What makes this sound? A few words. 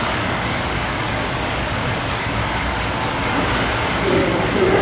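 birds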